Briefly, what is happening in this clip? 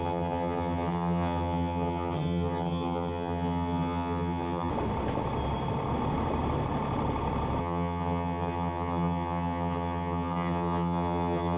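Inside a 2004 Neoplan AN459 articulated transit bus, heard from the rear seats near its Caterpillar C9 ACERT inline-six diesel engine: the engine runs continuously, rising and falling in level, under a steady high whine.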